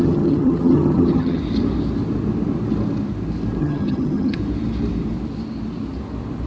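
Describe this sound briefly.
Low, steady rumbling background noise that swells a few times, with no clear single event in it.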